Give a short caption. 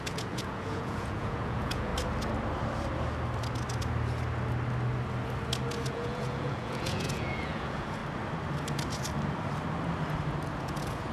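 A small knife peeling a potato, with irregular short clicks as the blade cuts through the skin. Under it runs a steady low rumble.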